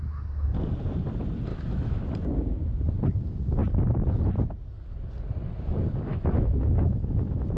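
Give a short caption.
Wind buffeting an action camera's microphone as a mountain bike rolls downhill on pavement, a dense low rumble of wind and tyres.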